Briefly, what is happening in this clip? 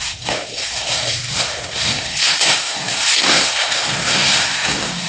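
Black plastic bag wrapping and packing tape crinkling and crackling in irregular bursts as a long parcel is unwrapped by hand, with a couple of short pauses.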